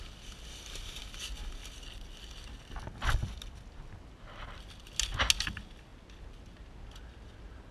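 Dry leaf litter and twigs crunching and rustling, with two louder crunches about three and five seconds in.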